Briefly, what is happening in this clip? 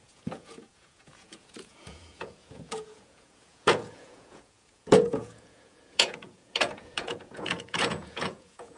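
A large Douglas fir log being worked with a cant hook on a sawmill bed: irregular hard knocks of wood and metal.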